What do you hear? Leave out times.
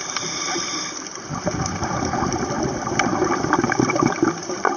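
Underwater sound recorded near a scuba diver.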